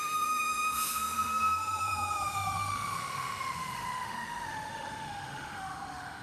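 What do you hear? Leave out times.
Fire engine's heavy diesel engine running low.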